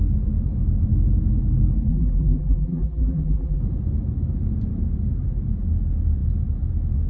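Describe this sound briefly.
Steady low rumble of a car's engine and tyres heard from inside the cabin as the car rolls slowly along.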